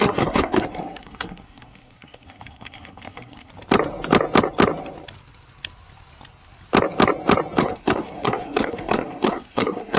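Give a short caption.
Planet Eclipse CS2 paintball marker firing five strings of rapid shots.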